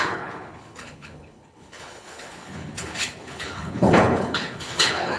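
Light-gauge steel studs clanking and scraping as they are handled and fitted: several sharp metallic knocks, with a louder scraping clatter about three and a half seconds in.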